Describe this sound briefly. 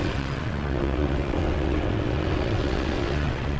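Honda PCX 125 scooter's single-cylinder engine running under way.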